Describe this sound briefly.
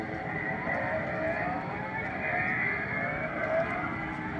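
Several kiddie go-karts running together, a steady overlapping motor drone whose pitches rise and fall as the karts speed up and slow around the track.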